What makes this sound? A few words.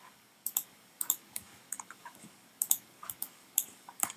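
computer mouse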